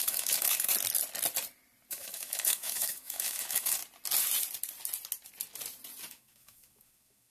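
Clear plastic bag crinkling in bursts as a wireless router is pulled out of it, with a sticker seal peeled off at the start. The crinkling stops about six seconds in.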